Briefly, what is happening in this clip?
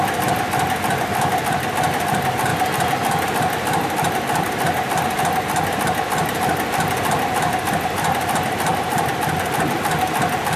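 Hightex computerized heavy-duty sewing machine running steadily while stitching through doubled twisted rope: a fast, even rhythm of needle strokes over a steady mechanical tone.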